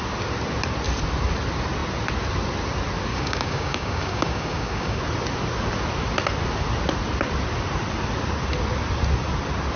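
Corn cobs roasting over charcoal embers, giving off sharp single pops and crackles at irregular intervals over a steady low hiss.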